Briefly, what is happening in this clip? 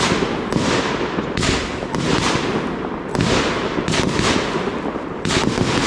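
Fireworks display.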